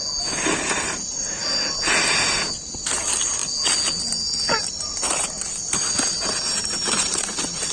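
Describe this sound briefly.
Crickets trilling in a steady, high insect chorus, over irregular rustling and light snapping of wet leaves and twigs being handled on a smouldering fire.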